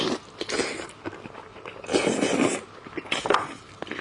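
Close-up eating sounds: biting into and chewing soft, stewed-tender braised beef rib meat, with wet mouth noises and clicks and a louder, longer wet sound about two seconds in.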